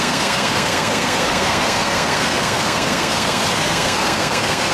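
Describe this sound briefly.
Heavy cloudburst.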